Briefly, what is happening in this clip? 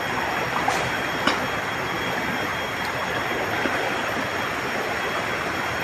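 Swollen river rushing steadily, a dense even noise of flowing water.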